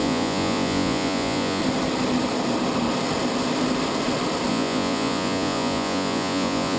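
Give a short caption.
Steady cockpit noise of a CT-114 Tutor jet in flight: its single J85 turbojet and the airflow, a constant rush with a steady low hum beneath it, heard from inside the cockpit.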